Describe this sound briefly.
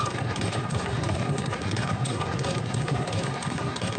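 Old stationary engine running steadily with a fast, even beat.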